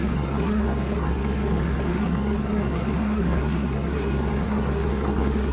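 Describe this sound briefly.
Passenger ferry's engine running with a loud, steady drone as the boat gets under way.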